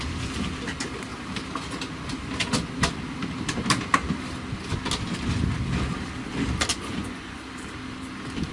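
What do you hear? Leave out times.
Plastic casing and circuit board of a Seaward Europa Plus PAT tester being handled during reassembly: many scattered light clicks and knocks of hard plastic, over a steady low background rumble.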